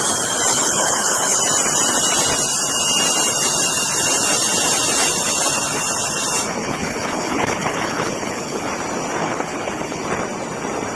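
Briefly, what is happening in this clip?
Jet engines on a carrier flight deck running with a steady rushing noise and a high whine.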